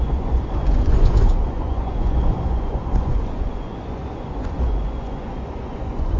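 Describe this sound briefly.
A car driving, heard from inside: steady low road and engine rumble that swells and eases a few times.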